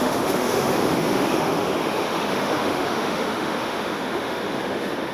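Sea surf washing on the shore: a steady rush of breaking waves that swells a little about a second in and slowly eases.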